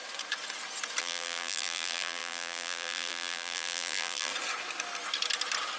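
Irregular clicks and knocks of plastic and metal engine-bay parts being handled and fitted back into place, over a faint steady hum.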